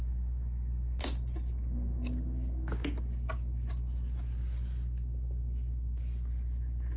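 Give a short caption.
Bubble wrap crinkling and rustling in the hands as a camera body is unwrapped, in two long spells, over a steady low hum.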